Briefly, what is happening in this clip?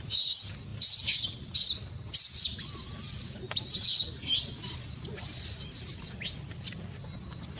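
Infant macaque squealing.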